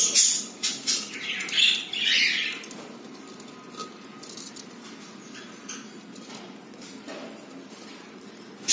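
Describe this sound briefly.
Budgerigars in a nest pot giving short, harsh chirps and squawks in quick clusters, with feather rustling.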